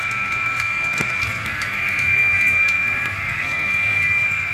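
Model freight train running on the layout track: a steady high-pitched whine over a low rumble, with faint scattered clicks of the cars' wheels on the rails.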